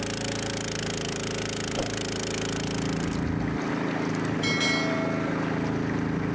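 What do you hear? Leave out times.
Single-cylinder 170F four-stroke gasoline long-tail boat engine (7.5 hp) running steadily at speed, with the rush and splash of the churned water.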